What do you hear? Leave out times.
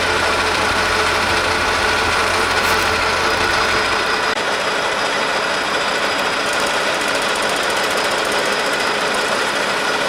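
Metal lathe running steadily under power, its motor and gear train giving a steady whine.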